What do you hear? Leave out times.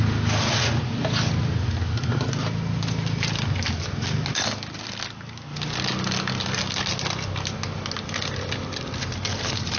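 Thin clear plastic bag crinkling and rustling as it is handled and opened by hand.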